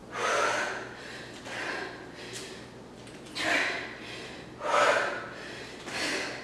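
A woman breathing hard from exertion, with five forceful, noisy exhalations about every second and a half.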